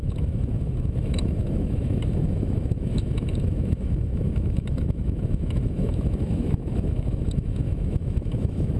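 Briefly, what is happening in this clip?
Steady low rumble of airflow buffeting a camera microphone mounted on a hang glider in flight, with faint scattered ticks over it.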